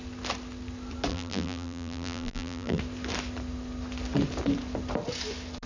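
Steady low electrical hum with a scattering of short knocks and clicks, like handling and movement noise picked up by the studio sound.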